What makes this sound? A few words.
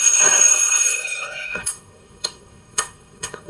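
school bell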